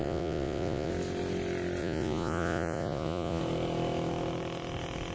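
An engine running at a steady drone.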